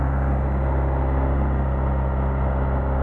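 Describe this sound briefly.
Freshly rebuilt Mercedes-Benz 190SL 1.9-litre four-cylinder engine running steadily at about 2000 rpm during its break-in run.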